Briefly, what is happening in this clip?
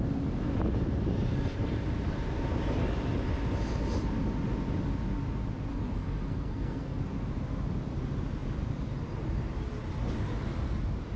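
Street traffic on a city boulevard: cars driving past over a steady low rumble.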